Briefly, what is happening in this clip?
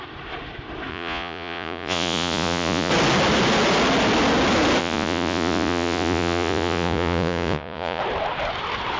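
Blue Angels F/A-18 Super Hornet jets flying past overhead: steady jet engine noise with slowly sweeping tones as they pass.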